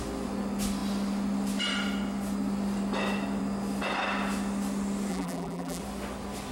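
A few ringing clinks and clatters of kitchenware, about one and a half seconds in and twice more over the next few seconds, the last the loudest, over a steady low hum.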